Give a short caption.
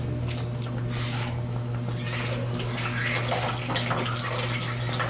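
Pot of sinigang broth under mustard greens simmering on the stove: soft bubbling and small scattered pops over a steady low hum.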